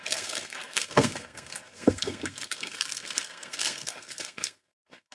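Shiny plastic sweet packet crinkling as it is handled and turned over in the hands; the crinkling stops about four and a half seconds in, leaving a few faint clicks.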